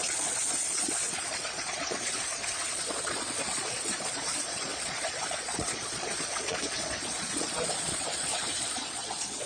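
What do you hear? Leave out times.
Water gushing steadily from an irrigation pump's outlet pipe and splashing onto the ground and into a field channel.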